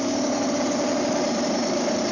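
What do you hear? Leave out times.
Boosted drag-race car engines at the starting line: idling.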